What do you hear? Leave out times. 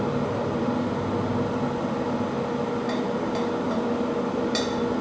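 TIG welder running while tack-welding a steel pipe joint: a steady hum and hiss with a few faint clicks.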